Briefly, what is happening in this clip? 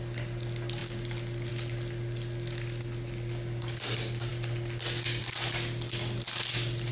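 A cardboard smartphone box being opened by hand: scattered clicks and scrapes as the seal and lid are worked loose.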